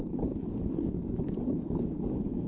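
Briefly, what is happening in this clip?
Wind buffeting the microphone of a camera riding along on a mountain bike: a steady low rumble.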